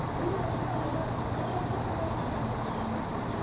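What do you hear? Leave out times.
Steady high-pitched chorus of crickets in the background.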